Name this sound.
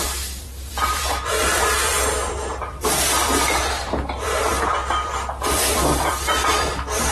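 breathing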